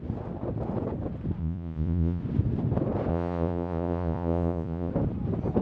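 Wind blowing on the microphone outdoors: a low, uneven rush that rises and falls without a break.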